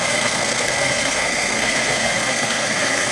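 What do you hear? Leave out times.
Milling machine with an end mill cutting a flat spot into an aluminum AR-15 lower receiver.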